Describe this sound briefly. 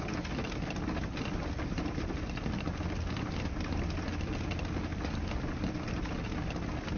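Steady rain on a window pane: a low, even rush with many separate drops ticking sharply on the glass.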